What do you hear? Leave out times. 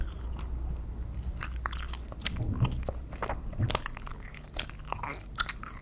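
Close-miked chewing of soft frankfurter sausages (wurstel), with irregular mouth clicks and smacks.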